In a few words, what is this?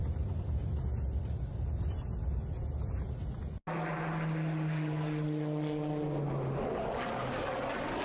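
airplane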